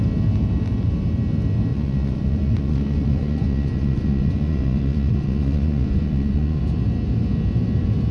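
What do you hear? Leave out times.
Boeing 737-800's CFM56-7B turbofan engines at takeoff thrust, heard inside the cabin over the wing: a steady loud roar with droning fan tones.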